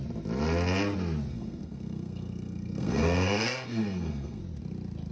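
Benelli TNT 300 motorcycle's parallel-twin engine, fitted with a loud aftermarket exhaust, idling and revved twice. Each rev rises and falls back to a steady idle, one about a second in and one about three and a half seconds in.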